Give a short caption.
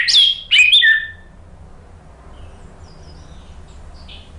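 Orange-headed thrush (anis merah) singing loud, varied whistled phrases with rapid runs of notes.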